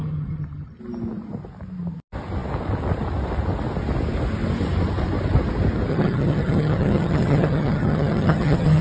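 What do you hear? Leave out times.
Lamborghini Huracán Performante's naturally aspirated V10 revving in traffic.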